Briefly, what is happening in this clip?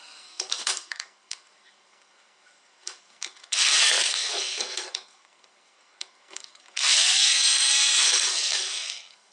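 Cordless drill with a 5 mm wood bit boring holes through thin plastic bottle bottoms, in three runs.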